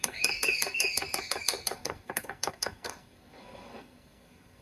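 Spoon stirring instant coffee in a ceramic mug, clinking quickly against the inside about seven times a second with a light ringing, to dissolve the powder in hot water; the stirring stops about three seconds in.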